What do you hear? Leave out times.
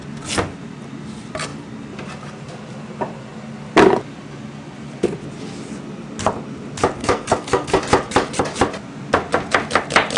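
Chef's knife cutting peeled onions on a plastic cutting board.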